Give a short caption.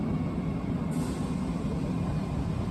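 Osaka Metro 30000 series subway train pulling into an underground station and braking: steady rumble of wheels on the rails, with the whine of its inverter-driven traction motors falling in pitch as it slows.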